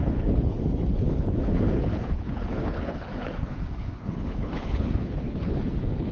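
Wind buffeting a GoPro's microphone as the camera rides down a ski slope at speed: a loud, steady, low rumbling noise.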